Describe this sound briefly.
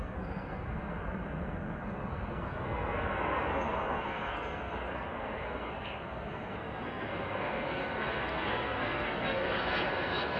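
Jet engines of a Boeing 767 freighter on final approach: a steady rush with a faint high whine. It grows louder as the aircraft passes closest.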